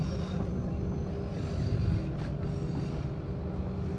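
Diesel railbus running along the line, heard from inside the passenger car: a steady low engine drone over the rumble of wheels on the rails, with one brief click a little past halfway.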